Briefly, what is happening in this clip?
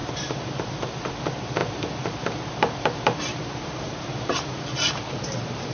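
Chinese cleaver chopping cooked chicken breast on a plastic cutting board.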